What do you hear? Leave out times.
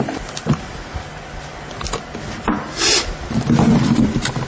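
A cloth rubbing over a leather shoe in stretches of brushing strokes, broken by scattered sharp knocks and clicks as the shoe and polishing things are handled on a wooden table.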